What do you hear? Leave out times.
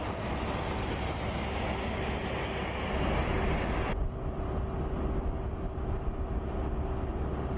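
HST Class 43 diesel power cars running past with a measurement train, engines and wheels on the rails making a steady rumble.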